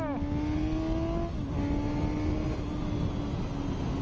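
Suzuki GSX-S1000's inline-four engine pulling hard under acceleration, its note rising, then dipping about one and a half seconds in and easing slowly down. Wind rushes over the rider's microphone throughout.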